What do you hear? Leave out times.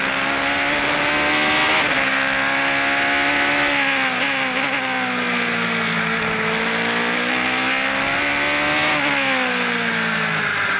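Onboard sound of a single-seater race car's engine at high revs.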